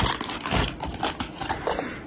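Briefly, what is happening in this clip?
Cake-mix packaging crinkling and rustling as it is handled to get at the sprinkles packet.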